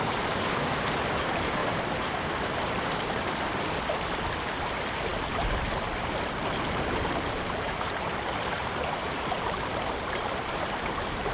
六塊厝, Tamsui Dist., New Taipei City - the waves and stream sound
Sound of the waves, stream sound
Zoom H2n MS+XY
New Taipei City, Tamsui District, April 2016